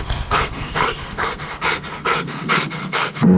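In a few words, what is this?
RC boat motor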